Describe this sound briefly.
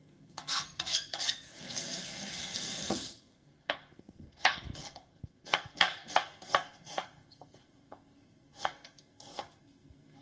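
Kitchen knife chopping shallot on a plastic cutting board.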